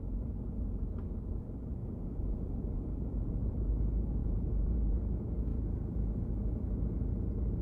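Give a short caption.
Low, steady rumble of a car moving slowly in city traffic: engine and tyre noise, with little high-pitched sound.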